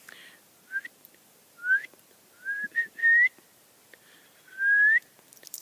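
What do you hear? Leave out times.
A person whistling to call a dog.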